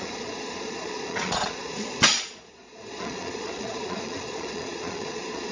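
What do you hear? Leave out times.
1910 Allan Brothers 3 hp continuous lamp kerosene engine running after a gudgeon pin bush repair, with a steady mechanical clatter and hiss.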